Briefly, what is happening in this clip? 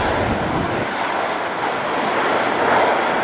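Boeing 747-400 freighter's four jet engines during landing: a steady high whine over rushing engine noise as it comes over the runway.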